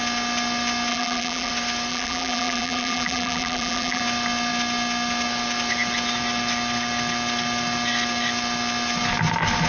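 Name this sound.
electrical hum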